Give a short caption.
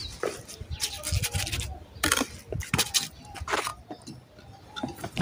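Steel trowel scraping and tapping wet cement mortar onto a brick, spreading a bed of mortar: a loose series of short, faint scrapes and taps.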